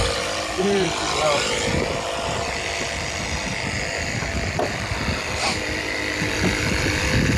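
Low steady outdoor background noise with a single sharp click about four and a half seconds in, as the SUV's driver door is unlatched and opened.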